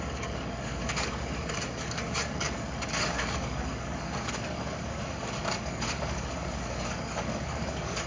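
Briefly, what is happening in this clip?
Handheld electric mixer running steadily at low speed, its whisk beaters whipping a liquid coffee mixture in a glass bowl, with occasional sharp clicks as the beaters touch the glass.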